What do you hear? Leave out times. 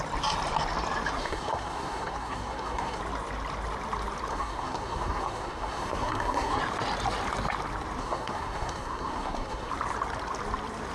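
River water running over stones in the shallows, a steady rushing close to the microphone.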